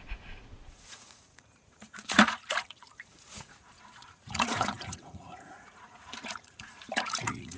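A bass splashing in a plastic bucket of water, in three short bursts a couple of seconds apart.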